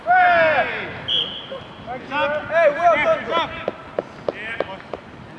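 Footballers shouting and yelling in loud bursts during an attack on goal, with a few short sharp knocks in the second half.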